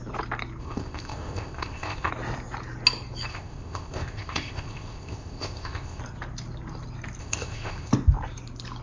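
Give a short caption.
Close-up eating sounds of a person chewing and biting food: many small wet clicks and soft crunches, with a few louder noisy bursts.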